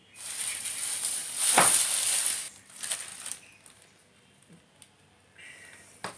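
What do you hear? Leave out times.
Rustling of insulating tape being pulled through and wound around a toroidal transformer.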